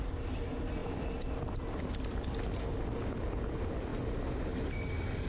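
Steady rumble of city traffic and road noise heard from a moving bicycle, with a cluster of light clicks around one and a half seconds in and a brief high tone about four and a half seconds in.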